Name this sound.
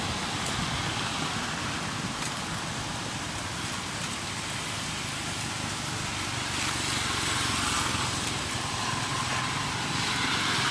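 motor vehicle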